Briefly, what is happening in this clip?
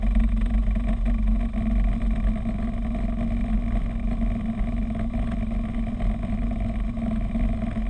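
Robin DR400's piston engine and propeller running at low power during the landing roll, heard inside the cockpit.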